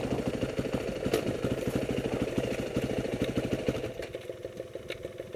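Yamaha dirt-bike engines idling with a fast, even pulse; the sound drops in level about four seconds in.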